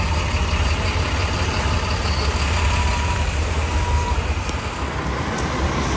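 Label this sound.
traffic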